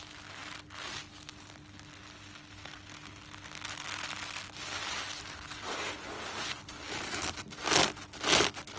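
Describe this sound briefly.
A soapy natural car sponge squeezed and kneaded by hand: a soft, wet crackle of foam.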